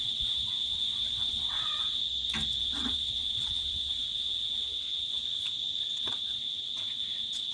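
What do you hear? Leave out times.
Insects droning in one steady high-pitched tone without a break.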